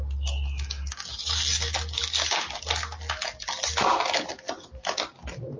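Foil wrapper of a Magic: The Gathering collector booster pack being torn open and crinkled by hand: a dense run of crackles with a loud tear about four seconds in, dying away near the end.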